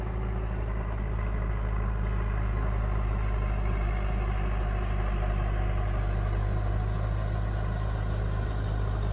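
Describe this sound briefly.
Heavy diesel engine of earthmoving machinery running steadily at a constant speed.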